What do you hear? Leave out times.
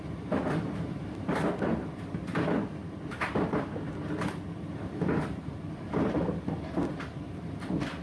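Indesit IDC8T3 8 kg condenser tumble dryer running.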